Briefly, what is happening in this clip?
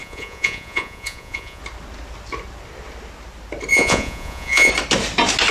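Irregular small clicks and taps of a screwdriver and fingers working on the scanner parts and wiring of an Océ PlotWave 300 wide-format printer.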